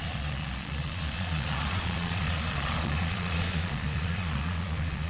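Airliner jet engines, a steady rumble with a hiss over it that grows a little louder about half a second in.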